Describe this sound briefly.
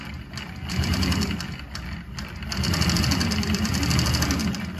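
Consew P1255RB long-neck, single-needle walking-foot industrial sewing machine stitching through several thick layers of strapping, a fast, steady stitching rhythm.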